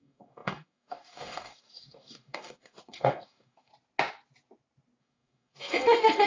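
Hard plastic graded card slabs clicking and knocking as they are set on a stack, with packaging rustling. A short voice-like sound lasting about a second near the end is the loudest thing.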